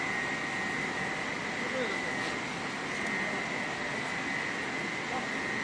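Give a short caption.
EPE foam sheet production line machinery running steadily: a constant hiss of machine noise with two steady whining tones, one high and one lower.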